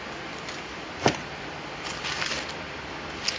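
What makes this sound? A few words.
paper pages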